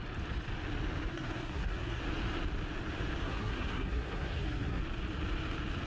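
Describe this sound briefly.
Steady, loud wind rush on the handlebar camera's microphone while riding a mountain bike fast on asphalt, with the steady hum of knobby Maxxis Minion DHR II tyres rolling on the road underneath.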